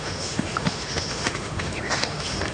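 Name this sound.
insect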